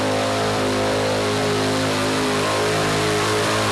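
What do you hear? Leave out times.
Pickup truck's engine held at high revs, loud and steady, as the truck churns through a mud-bog pit.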